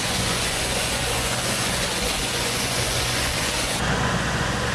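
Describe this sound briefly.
Pressure washer running: a steady engine drone with the hiss of high-pressure water spray.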